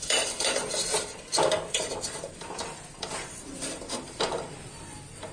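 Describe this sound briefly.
A steel vessel knocking and clinking against the inside of a steel idli cooker as it is set down and settled on the stand inside. There are several sharp metal knocks.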